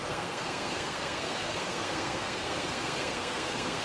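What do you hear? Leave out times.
Waterfall pouring down a rocky ravine and splashing onto rocks: a loud, steady, even rush of water.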